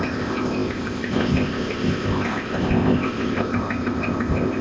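Bambu Lab 3D printer running, a steady mechanical hum with a faint high whine that stops about three and a half seconds in.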